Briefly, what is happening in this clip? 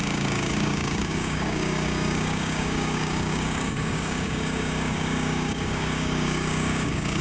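Small engine of a compact stand-on tracked skid steer loader running steadily while the machine is driven and its bucket worked, the pitch shifting a little now and then.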